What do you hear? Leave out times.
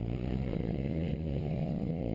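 Motocross bike engine revving hard and falling back over and over as the rider works the throttle and shifts gears around the track, heard from on board.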